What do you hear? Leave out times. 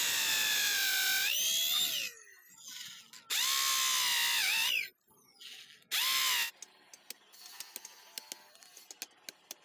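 Corded electric drill boring into a hardwood table leg in four loud bursts, its pitch dipping and recovering as the bit bites.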